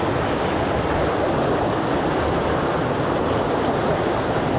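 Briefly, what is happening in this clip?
Mountain stream rushing steadily down a smooth rock chute, an even, continuous rush of water.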